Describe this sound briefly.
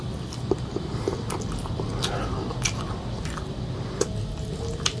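A person chewing and eating mouthfuls of rice and braised meat, with scattered small clicks of a spoon and fingers against a plastic takeaway tray, over a steady low hum.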